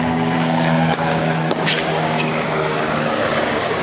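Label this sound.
tennis ball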